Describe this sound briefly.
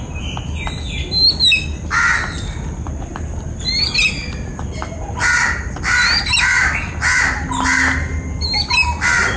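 A flock of yellow-billed babblers calling.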